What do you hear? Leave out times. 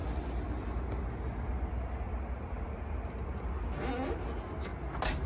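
Caravan three-way fridge door being opened and shut.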